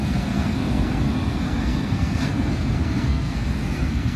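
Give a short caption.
Freight train of covered goods wagons rolling past, a steady rumble of steel wheels running on the rails.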